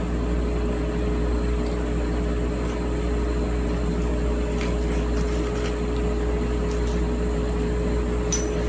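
Steady mechanical hum of a room appliance or ventilation unit, with a few faint ticks and light taps.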